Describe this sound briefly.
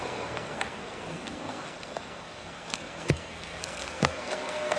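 Handling of a white cardboard device box and its paper inserts.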